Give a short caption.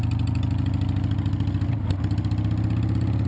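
Cruiser motorcycle engine heard from on board while riding.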